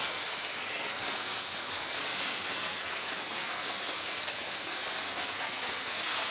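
Double-stack container well cars of a freight train rolling past close by: a steady rushing roar of steel wheels on rail. The hiss swells louder and higher about five and a half seconds in.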